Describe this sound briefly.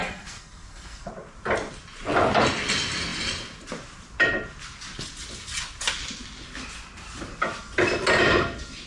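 Metal clanking and knocking as a hollow TrailSport sway bar is worked into place under an SUV's front end, the bar bumping against the suspension.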